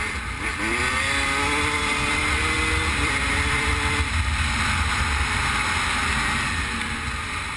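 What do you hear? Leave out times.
Motocross dirt bike engine under hard riding, its pitch climbing and dropping again and again as the rider accelerates and shifts, with heavy wind rumble on the helmet-mounted microphone.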